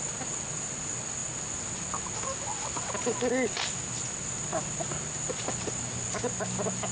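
Chickens clucking softly now and then, with one short, clearer call about halfway through, over a steady high-pitched drone of insects.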